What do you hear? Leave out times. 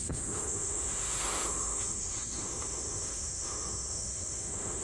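Steady high-pitched buzzing of insects in a summer forest.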